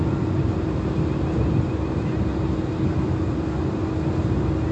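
Steady machinery hum of a large cruise ship, a constant single tone over low rumble, with wind noise on the microphone on the open deck.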